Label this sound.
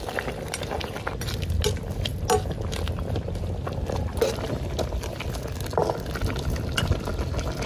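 water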